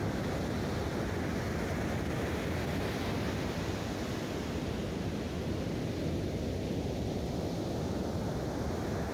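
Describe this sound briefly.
Ocean surf breaking on a sand beach: continuous wave noise, its hissing wash fading and building again a few times as waves break and run up the sand.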